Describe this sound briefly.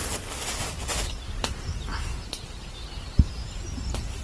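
Thin plastic bag crinkling as it is handled.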